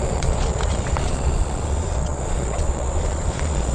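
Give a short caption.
Crows cawing in short bouts, a few times, calling out the people walking through the woods. Under them is a steady low rumble and scattered light crackles of footsteps on the forest floor.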